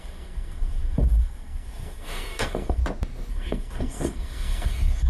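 A person's breathing and sighs over a low, steady room rumble, with a cluster of short soft clicks and rustles about two and a half to three and a half seconds in.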